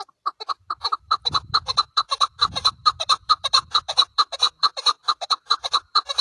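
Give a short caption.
Chukar partridge calling.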